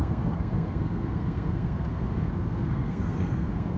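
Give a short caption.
Steady low roar inside the cabin of a Boeing 737-800 on approach: engine and airflow noise with the landing gear down and flaps extended.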